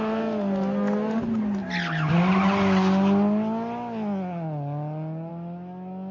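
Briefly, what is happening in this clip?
Small hatchback race car's engine revving hard through a hairpin and accelerating away, its pitch climbing and dropping sharply several times with throttle and gear changes.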